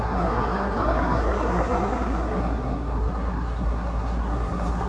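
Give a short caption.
Wind rushing over an open-top Mazda Miata roadster on the move with its top down, mixed with engine and road noise.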